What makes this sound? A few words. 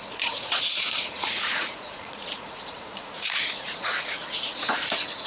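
paper pages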